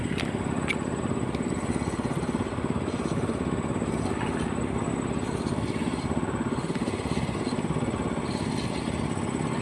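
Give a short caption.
A small engine running steadily.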